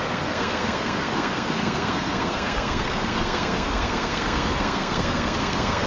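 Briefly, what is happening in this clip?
Small icy mountain stream babbling over rocks and little cascades: a steady rush of water.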